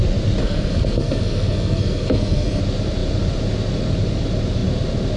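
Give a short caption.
Pickup truck engine idling steadily, with a few sharp clicks early on from the door and gun handling.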